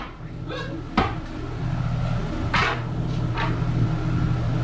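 A few sharp knocks and clunks, with a short scraping rasp about three seconds in, over a steady low hum.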